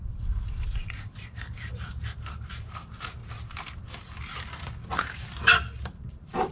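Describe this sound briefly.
Fillet knife cutting and scraping along a sheepshead fillet on a plastic cleaning board: a quick run of short scraping strokes.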